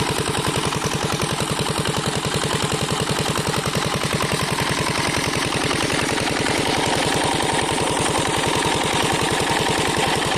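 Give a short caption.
Single-cylinder stationary diesel engine running steadily under load as it drives a centrifugal irrigation pump, its rapid, even firing knocks going on without a break. Water gushes from the pump's discharge pipe under the engine sound.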